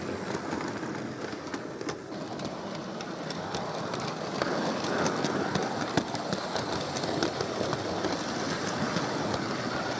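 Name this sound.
model train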